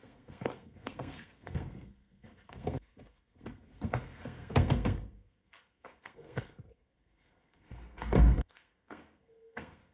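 Scattered knocks and clatter, with a denser rustling clatter around the middle and one loud heavy thump about eight seconds in.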